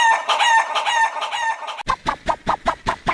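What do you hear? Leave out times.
Hen clucking in quick repeated clucks, run through a string of audio effects.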